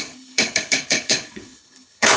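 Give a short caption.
Kitchen handling noise of measuring baking soda and handling a vinegar bottle: a click.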